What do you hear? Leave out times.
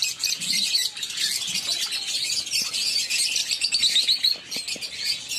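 A flock of cockatiels chirping and chattering, many short high calls overlapping without a break.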